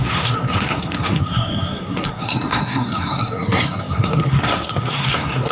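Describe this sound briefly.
Scissors snipping open a taped plastic courier mailer: irregular clicks of the blades cutting, with the plastic and packing tape rustling as the parcel is handled.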